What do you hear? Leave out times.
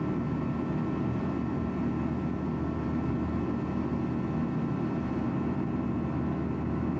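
Cabin noise inside a Boeing 737-800 climbing after takeoff: its CFM56 turbofans and the airflow make a steady low rumble.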